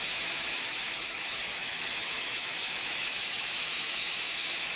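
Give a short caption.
Large log band sawmill running steadily, its blade cutting lengthwise through a big log, a continuous high-pitched machine noise.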